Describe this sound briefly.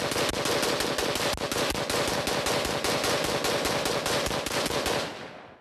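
A2-style AR-15 rifle in 5.56 being mag-dumped.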